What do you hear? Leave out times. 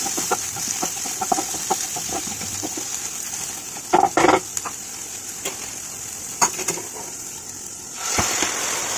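Onion, tomato and spice masala frying and sizzling in a nonstick pan, in several stretches broken by short silent gaps. A wooden spatula stirs it and knocks sharply against the pan now and then.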